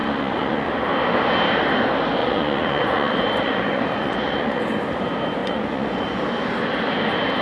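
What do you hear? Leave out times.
Boeing 777-200LR's GE90 jet engines running at taxi thrust.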